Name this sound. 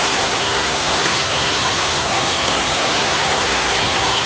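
rain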